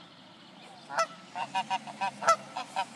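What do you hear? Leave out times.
Canada goose honking in many short, sharp calls in irregular runs: a goose defending her goslings against a swan.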